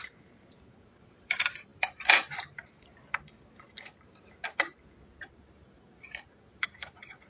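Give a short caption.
Plastic parts of a toy steam locomotive's tender being handled and prised apart: scattered clicks and small knocks.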